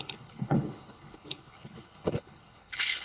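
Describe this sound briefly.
Scattered clinks, taps and knocks of hands-on food preparation, glass jars and utensils being handled.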